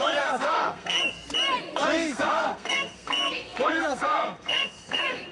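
A crowd of mikoshi bearers chanting in unison as they carry the portable shrine, loud shouted beats about twice a second. A short high-pitched tone recurs in time with the chant.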